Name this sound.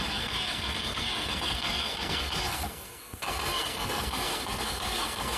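car engine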